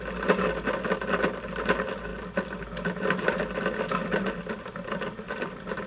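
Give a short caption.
Roller bearings of two magnet-carrying HDPE disks spinning side by side, rattling and whirring continuously and very noisy, as if the rollers were cubic in shape, with the disks set only a millimetre or two apart. The noise slowly gets quieter as the disks coast.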